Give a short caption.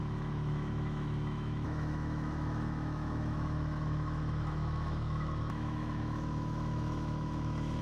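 Small tiller-steered outboard motor running steadily at speed, pushing a jon boat across the water.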